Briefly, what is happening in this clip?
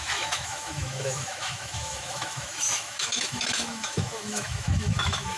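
Glazed ceramic plates and bowls clinking and knocking against each other as they are handled and stacked.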